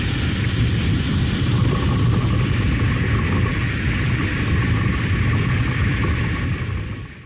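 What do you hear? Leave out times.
Cabin noise of a tuned Ford Explorer Sport with its twin-turbo EcoBoost V6 making a quarter-mile drag run.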